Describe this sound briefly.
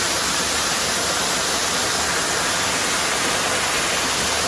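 Waterfall heard from right under its falling water: a steady, full hiss of water pouring and splashing, with no break.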